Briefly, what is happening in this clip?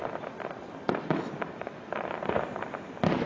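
Fireworks finale barrage: aerial shells bursting in quick succession.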